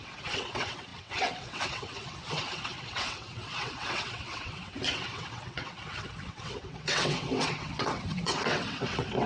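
A metal spoon stirring sauce-coated chicken pieces in an aluminium wok, scraping and clinking against the pan in an irregular rhythm. A few sharper knocks come around seven to eight seconds in.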